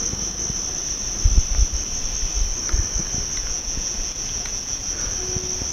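Steady, high-pitched trill of insects, such as crickets, in the forest, with a few soft low thumps between a half and two and a half seconds in.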